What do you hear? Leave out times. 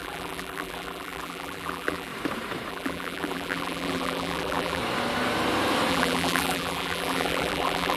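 Mercedes-Benz semi-trailer truck driving up and over a railway level crossing close by. Its diesel engine and tyres grow louder as it approaches.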